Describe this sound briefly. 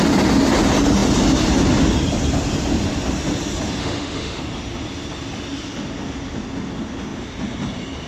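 EH500 electric freight locomotive and its train running past on the tracks.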